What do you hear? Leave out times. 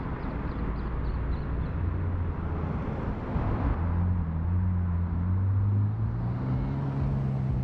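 Sports car engines revving.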